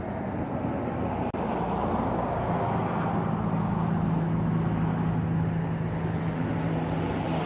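Distant road vehicle running: a rushing noise that swells about half a second in, with a steady low engine hum beneath it.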